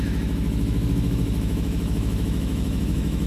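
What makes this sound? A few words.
motorcycle engine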